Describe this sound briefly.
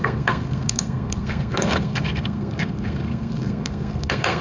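Chopsticks knocking and scraping against a stainless steel pot as noodles are tossed and mixed.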